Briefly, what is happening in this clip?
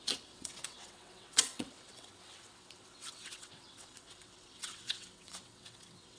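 Thick, glossy slime being stretched, folded and squished by hand, giving scattered sticky clicks and small pops.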